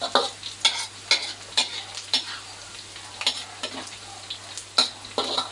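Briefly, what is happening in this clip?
Garlic, shallots, ginger and chilli sizzling in hot oil in a wok.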